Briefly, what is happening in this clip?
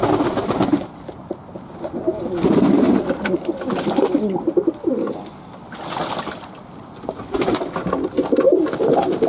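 Fantail pigeons cooing over and over, low wavering coos from several birds.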